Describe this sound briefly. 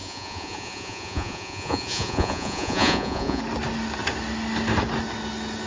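Peterbilt 348 EZ-Pack Goliath rear-load garbage truck working.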